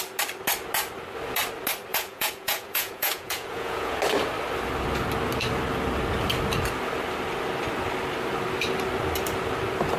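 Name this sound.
hammer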